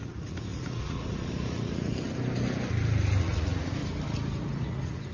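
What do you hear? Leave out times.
A motor vehicle passing by.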